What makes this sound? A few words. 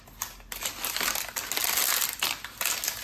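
plastic bag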